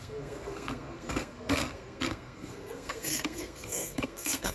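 Irregular clicks and clacks of plastic toy figures and a plastic toy house being handled, with several louder knocks in the second half.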